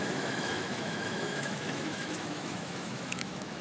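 Street traffic noise: a steady wash of distant engines and road noise, with a faint high steady tone that fades out a little past halfway and a couple of light clicks near the end.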